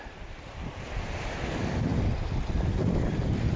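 Wind rumbling and buffeting on the microphone, growing stronger after about a second, over the wash of small surf breaking on the beach.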